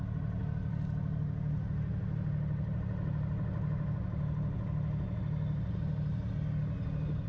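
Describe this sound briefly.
The 6.2-litre six-cylinder diesel engine of a 1970 Ford County 1004 Super Six 4WD tractor idling steadily, heard close up.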